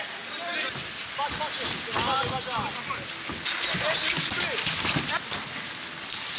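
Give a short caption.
Scattered voices of spectators and players shouting and calling at an outdoor football match, over a steady hiss of falling rain.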